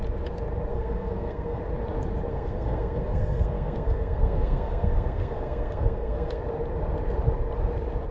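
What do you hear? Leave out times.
Wind noise on an action camera's microphone and tyre noise from a gravel bike being ridden along a path. A steady hum runs under it.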